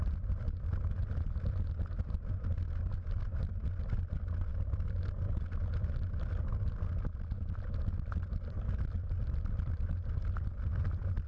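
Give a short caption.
Mountain bike ridden fast down a rough, wet trail, heard from a camera on the bike. There is a steady low rumble of wind and tyre noise, with many small clicks and rattles from the bike over the bumpy ground.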